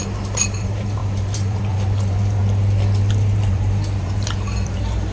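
A man chewing a mouthful of chicken noodles, with a few short clicks scattered through, over a steady low hum.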